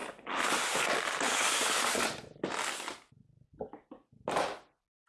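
White polystyrene foam tray being slid out of its cardboard box: a long scraping rub of foam against cardboard lasting about two seconds, a shorter scrape just after, then a few light knocks and rubs as the tray is handled and set down.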